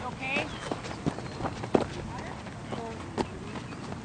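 Indistinct voices with several sharp clicks and knocks, the loudest about two seconds in.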